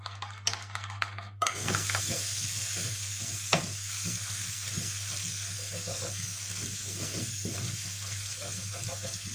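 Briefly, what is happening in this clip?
A spoon clinks and scrapes against a small ceramic bowl as a soy-sauce and paprika paste is stirred with a splash of water.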